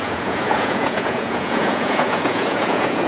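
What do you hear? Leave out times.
Double-stack container freight train rolling past close by, a steady rumble and rattle of its well cars with the wheels clicking over the rails.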